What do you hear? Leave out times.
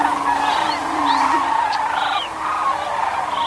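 A chorus of male greater prairie-chickens booming on a lek.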